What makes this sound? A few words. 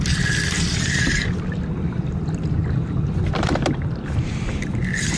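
fishing reel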